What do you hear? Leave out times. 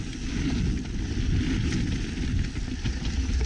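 Mountain bike rolling down a dirt trail.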